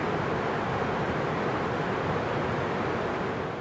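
Steady rush of falling water from a waterfall, fading out in the last half second.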